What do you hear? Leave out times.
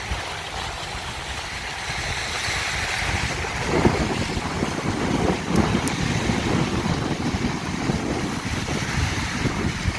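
Sea surf washing steadily.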